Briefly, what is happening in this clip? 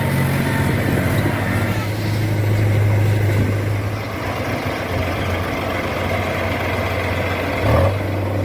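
Diesel engines of a JCB 3DX backhoe loader and a farm tractor running steadily with a deep hum.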